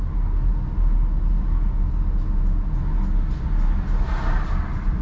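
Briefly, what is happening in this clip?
A car driving slowly on a town road: a steady low rumble of engine and tyres on asphalt.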